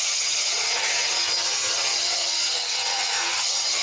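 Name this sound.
radial arm saw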